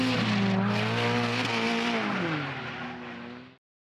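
Nissan 180SX drift car's SR20DET engine held high in the revs, its pitch dipping and rising as it slides, over loud tyre squeal from the spinning rear tyres. The sound cuts off suddenly near the end.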